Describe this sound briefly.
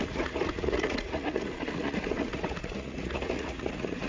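Mountain bike rolling fast over a bumpy grass meadow: wind buffeting a GoPro's microphone with a heavy low rumble, tyres on grass, and frequent clicks and rattles from the bike over the bumps.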